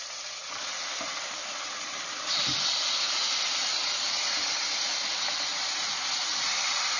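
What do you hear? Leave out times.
Chunks of raw porcupine meat frying in hot spiced oil in a steel pot, a steady sizzle.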